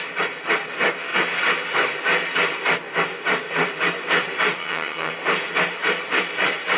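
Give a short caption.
Steam locomotive working up a grade.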